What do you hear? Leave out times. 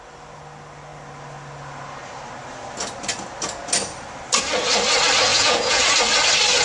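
A 1976 GM station wagon's engine started: a few clicks.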